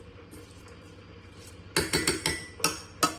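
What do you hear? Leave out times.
A metal spoon knocking and clinking against a stainless steel pot as rice and dill are stirred.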